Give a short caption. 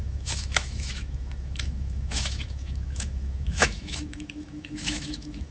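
Slime being squeezed and pulled by hand.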